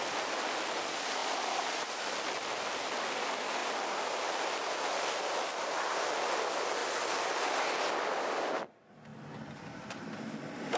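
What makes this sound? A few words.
airflow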